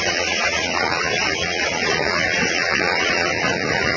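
A car driving along a flooded street in rain: a steady rush of water spray, rain and road noise, heard from inside the car.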